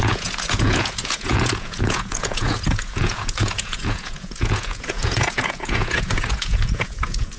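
Irregular knocks, clicks and scrapes, with one sharp knock about five seconds in.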